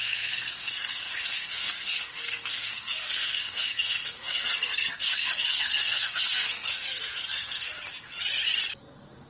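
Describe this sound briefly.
Barred antshrike singing amid steady rain pattering.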